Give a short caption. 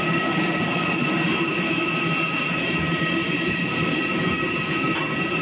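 Aircraft gas turbine running on the apron: a steady rushing noise with several high, unchanging whining tones.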